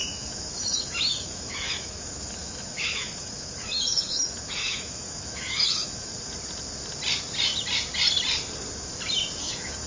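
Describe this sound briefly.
A steady high-pitched insect drone, with short bird chirps.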